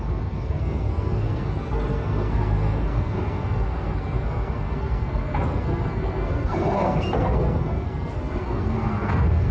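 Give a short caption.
Heavy diesel trucks running with a steady low rumble as they move through a ferry loading area.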